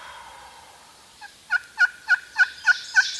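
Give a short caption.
Wild turkeys calling: several runs of rapid repeated notes.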